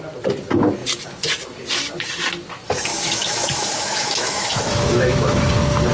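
A few light clicks of handling, then, about three seconds in, tap water running into a metal sink as a piece of peeled cassava root is rinsed under it. Near the end the sound gives way to a lower steady hum with a faint thin tone.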